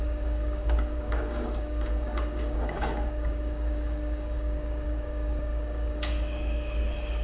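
Small clicks and knocks as a mortar prism is handled into the specimen holder of a lever-arm flexural testing machine, over a steady electrical hum. About five and a half seconds in, a sharp click is followed by a steady high whine that keeps going: the machine switched on.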